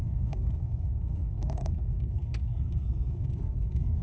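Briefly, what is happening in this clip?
Inside a moving vehicle on a dirt road: the steady low rumble of the engine and tyres.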